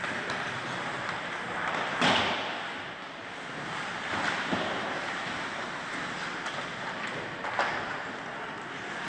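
Ice hockey play in a rink: a steady hiss of rink noise with sharp knocks of stick, puck and boards, the loudest a little after one and a half seconds in and several lighter ones later.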